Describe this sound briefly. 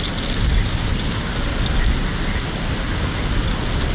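Metal spatula scraping and ticking lightly against concrete as it smooths a bead of crack sealant, over a steady low outdoor rumble of wind or distant traffic.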